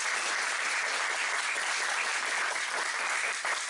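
An audience applauding: steady clapping from many hands.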